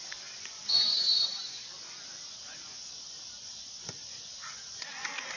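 A single short, high sports whistle blast, about half a second long, a little over half a second in, over faint voices from the field.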